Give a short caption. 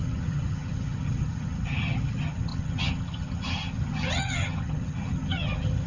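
A cat purring steadily, with a kitten's short, high mews.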